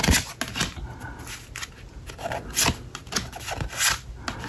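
Tarot cards being handled by hand: faint, irregular flicks and slides of card against card as the cards are moved one by one through the deck.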